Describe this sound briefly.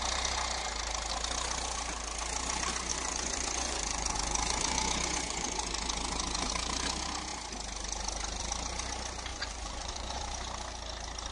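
Ferguson TEF-20 tractor's four-cylinder diesel engine running steadily under load as it pulls a tine tiller through stubble.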